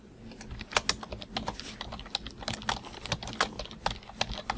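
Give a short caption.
Typing on a computer keyboard.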